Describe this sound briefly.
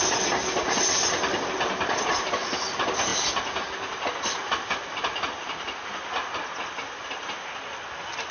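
Tobu 100 series Spacia electric limited express train departing and running past, its wheels clacking over the rail joints.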